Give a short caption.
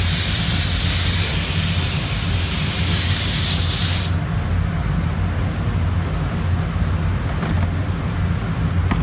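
Compressed-air paint spray gun hissing steadily as it lays down a base coat of automotive paint.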